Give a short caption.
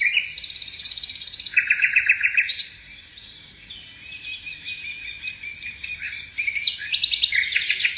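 Songbirds singing: a continuous stream of overlapping rapid trills and high chirps, with short lulls between bursts.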